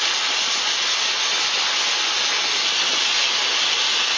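Steam locomotive standing and venting steam: a loud, steady, high-pitched hiss.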